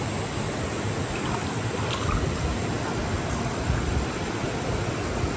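Forest stream flowing, a steady, unbroken rush of water.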